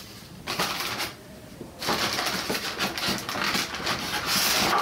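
Rustling and handling noise as the takedown barrel section of a Ruger PC Carbine is turned over in the hands, with packing plastic rustling; loudest near the end.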